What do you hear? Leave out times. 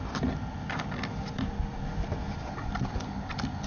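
Irregular light clicks and taps, scattered through the stretch.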